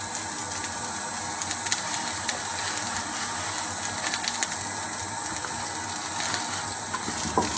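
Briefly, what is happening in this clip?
Onion chunks sizzling in hot oil in a nonstick wok, stirred with a wooden spatula that knocks and scrapes against the pan.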